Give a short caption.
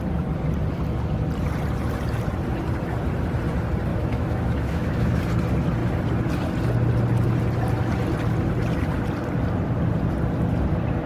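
Harbour ambience: a low droning hum from a ship's engine under steady wind noise on the microphone and water.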